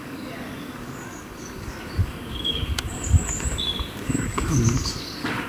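Small garden birds chirping: a few short, high chirps between one and a half and four and a half seconds in, over low rumbling and a sharp click.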